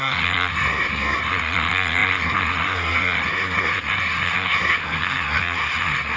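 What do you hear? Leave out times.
Homemade quadcopter's brushless motors and propellers running in flight, a steady buzzing whine that wavers slightly in pitch and level, heard close up from a camera on the frame.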